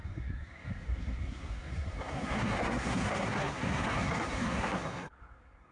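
GWR Networker Turbo diesel multiple unit passing close over a level crossing, its wheels clattering rapidly over the rail joints. The sound swells to its loudest about three seconds in, then cuts off abruptly about five seconds in.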